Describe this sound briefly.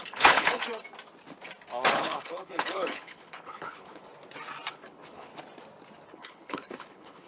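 A wooden plank door being battered and forced.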